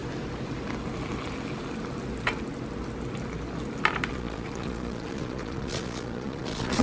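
Hot water poured from a kettle into a paper cup of instant ramyeon: a steady pour onto the dry noodles, with a couple of light clicks. The pour stops partway through, and a few light knocks and rustles follow near the end.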